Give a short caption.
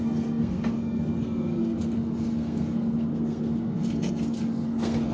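Alsthom TFS tram running, heard from inside the passenger car.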